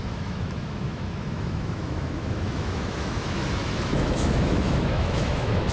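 Ocean surf and wind buffeting the microphone: a steady, even rumble heaviest in the low end. A few light crackles come through about three and a half to five and a half seconds in.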